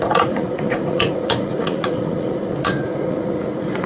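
A few light clicks and knocks of a 25-watt plug-in element being fitted into the socket of a Bird through-line wattmeter, the sharpest click near the end. A faint steady hum lies underneath.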